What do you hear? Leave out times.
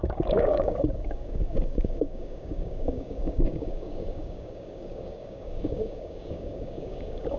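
Swimmer's front-crawl strokes and kicks churning pool water, heard from underwater as a muffled, continuous gurgling with frequent sharper splashes.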